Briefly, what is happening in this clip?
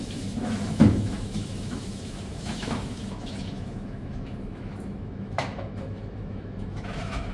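Kitchen work.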